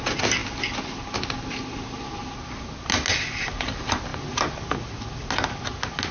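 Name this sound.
model train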